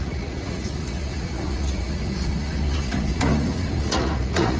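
A few light clicks and two sharper knocks, about a second apart in the second half, as the foil-wrapped pork roast and the metal rack inside a cabinet smoker are handled. A low steady rumble runs underneath.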